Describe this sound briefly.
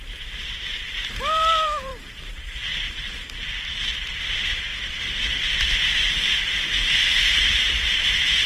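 Wind rushing over the camera microphone with the hiss and scrape of sliding downhill on groomed snow.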